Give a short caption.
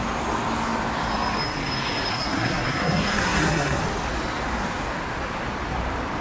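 Steady city road-traffic noise, a continuous hum of passing vehicles.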